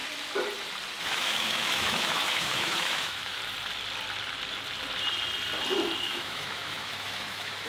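Pieces of boal catfish sizzling as they shallow-fry in hot oil in a pan, a dense crackling hiss that rises and falls in loudness a few times, with a couple of soft knocks from the spatula turning them.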